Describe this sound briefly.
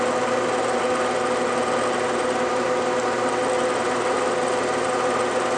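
Bridgeport milling machine running with its spindle turning a center drill into a hot-rolled steel plate: a steady machine hum with a few constant tones.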